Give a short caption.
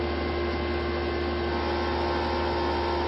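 Milltronics VM-15 CNC mill with its spindle running and end mill cutting the side of a flashlight body under splashing flood coolant, a steady machine whine over a noisy hiss.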